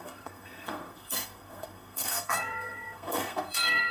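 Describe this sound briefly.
A metal slotted spoon clanking against a metal kadai.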